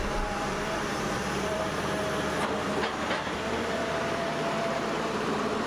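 Doosan DX380LC crawler excavator running as it works its arm. A steady, noisy machine sound with a faint wavering whine over it.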